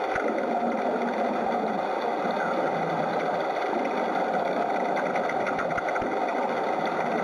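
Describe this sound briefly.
Steady mechanical buzzing with faint crackles, heard through water during underwater wet arc welding on a steel ship's hull.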